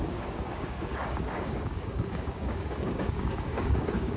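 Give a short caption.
Passenger train rolling slowly out of a station, its carriage wheels rumbling and clicking over rail joints and switches.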